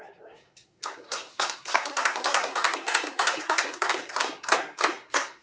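A few people clapping their hands in applause, a run of brisk, even claps starting about half a second in.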